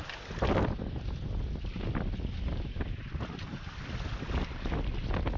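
Strong, gusty wind buffeting the microphone, with a few short knocks and rustles, one sharper than the rest about half a second in.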